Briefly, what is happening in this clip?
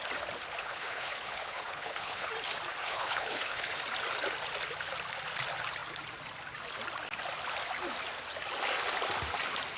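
Shallow river running over rocks, with water pouring and dripping off the paddles of a turning bamboo water wheel.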